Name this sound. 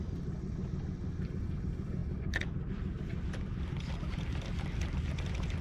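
trolling motor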